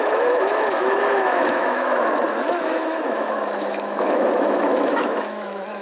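Labrador retriever whining in a moving car's cabin, a wavering high whine rising at the start, over steady road noise. A few sharp clicks and rattles come near the end.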